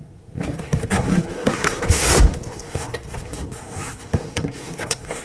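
A cardboard box being opened by hand: the flaps are pulled open and the cardboard rustles and clicks, with one louder rip or scrape about one and a half seconds in.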